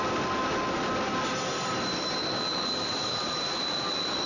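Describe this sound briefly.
Pacific National freight train passing close by behind NR-class diesel locomotives, the engines and wheels rumbling steadily. Over this.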